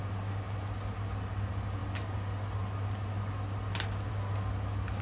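Steady low hum, with a few light clicks and rustles from a new MacBook Air being handled in its plastic wrap. The sharpest click comes about four seconds in.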